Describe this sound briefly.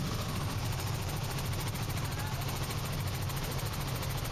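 Steady rotor and engine noise of a small helicopter in flight, heard from inside the cabin, heaviest in the low end.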